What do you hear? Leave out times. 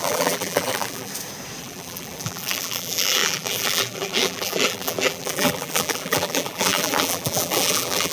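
Thick, powdery freezer frost crunching and crackling as gloved hands break and pull chunks of it from a plastic box, with the plastic rustling along.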